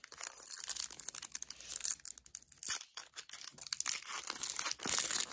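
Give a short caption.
Foil wrapper of a Pokémon trading-card booster pack being torn open and crinkled by hand.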